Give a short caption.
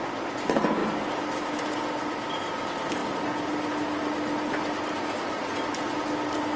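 Twin-shaft shredder running with a steady hum as its steel cutter discs crunch through plastic and stuffed toys, with occasional sharp cracks.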